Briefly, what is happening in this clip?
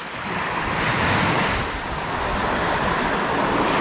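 Surf breaking on a sandy beach.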